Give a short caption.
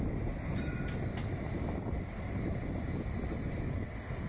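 Edinburgh Trams CAF Urbos 3 tram passing close by.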